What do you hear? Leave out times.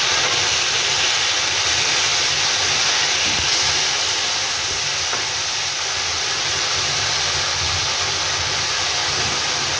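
Tomato and ginger paste sizzling steadily in hot mustard oil in a nonstick frying pan as it is stirred with a spatula.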